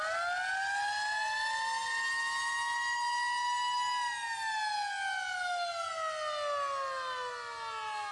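Mechanical siren winding up, holding a steady wail for about four seconds, then slowly winding down in pitch as it coasts.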